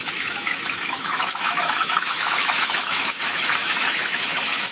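A whole tilapia deep-frying in a wok of hot oil: a dense, steady sizzle of bubbling oil that grows a little louder in the first second.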